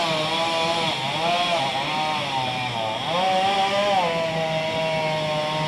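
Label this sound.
chainsaw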